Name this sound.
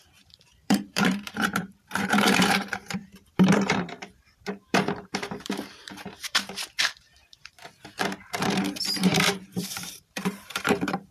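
plastic bag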